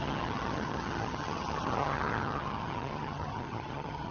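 Road traffic noise, with a car passing that swells and fades about two seconds in.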